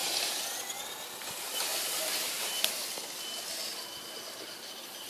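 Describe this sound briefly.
Radio-controlled scale crawlers driving over leaf litter: the electric motors and gear drives whine, rising and falling in pitch, over a rustling crunch from the tyres.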